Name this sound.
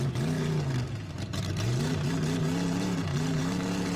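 truck engine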